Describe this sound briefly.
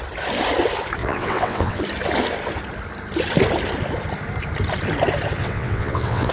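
Water splashing and lapping at a kayak as it is paddled across calm water, in many small irregular splashes.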